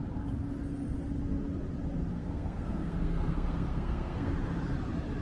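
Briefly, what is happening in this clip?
City street traffic.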